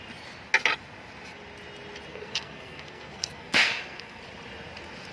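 A couple of light metallic clicks, then one short, sharp swishing snap, from hand work on an engine's spring-loaded timing-chain tensioner as its locking pin is pulled, over a steady background hum.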